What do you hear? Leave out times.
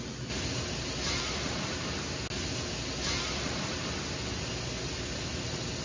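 Continuous tube mill running: a steady industrial drone and hiss over a low hum.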